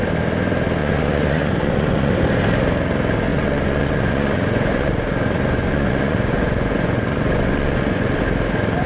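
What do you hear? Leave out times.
Racing kart engine running hard on track, heard from a camera mounted on the kart, with another kart's engine close ahead.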